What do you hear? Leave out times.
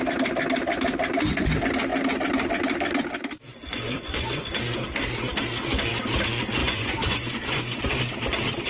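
1930s air-cooled Bamford hit-and-miss stationary engine running.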